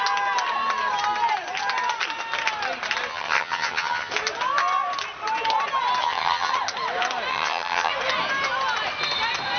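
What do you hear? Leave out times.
Basketballs bouncing on a hardwood court in a large indoor stadium.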